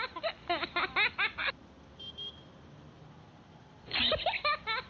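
A high-pitched giggling laugh, a short comic laughter clip in quick syllables, played once and then again about four and a half seconds later. A low steady hum of road traffic runs underneath.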